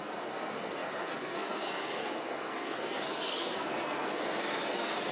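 Steady wash of sea water, growing slightly louder, with a few faint bird chirps in the middle.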